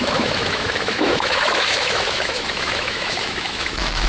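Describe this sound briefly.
Water splashing from a watering can's rose onto soil and seedlings.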